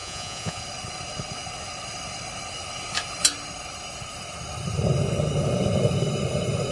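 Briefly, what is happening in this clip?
Camping lantern burning with a steady, faint hiss.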